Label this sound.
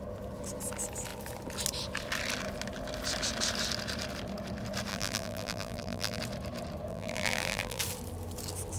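pouring kibble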